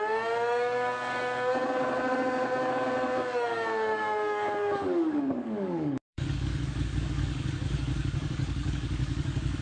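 Sportbike engine held at high revs during a rear-tyre burnout: a steady high-pitched engine note that climbs a little about half a second in, holds, then falls away as the revs drop about four and a half seconds in. After an abrupt cut, a low rumbling engine noise takes over.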